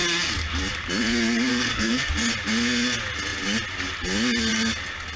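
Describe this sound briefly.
A 100 cc dirt bike engine revving hard while it is ridden, its pitch climbing and dropping back over and over with the throttle and gear changes.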